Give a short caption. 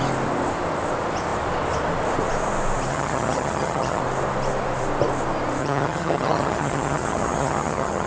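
Bush ambience: a high-pitched insect chorus pulsing over a steady hiss, with a faint low drone beneath.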